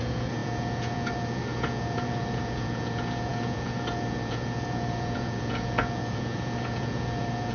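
Small metal hardware and a nut driver clicking lightly against a tube socket's mounting nuts and the aluminium chassis, about a dozen irregular ticks, over a steady low hum.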